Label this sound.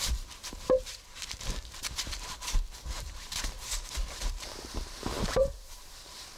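logs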